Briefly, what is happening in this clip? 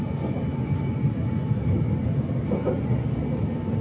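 Passenger train running on its rails, heard from inside the carriage as a steady low rumble with a faint steady hum and a few faint clicks.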